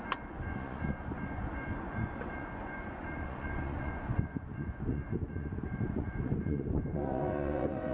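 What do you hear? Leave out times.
GE ES44DC diesel locomotive approaching at the head of a freight train.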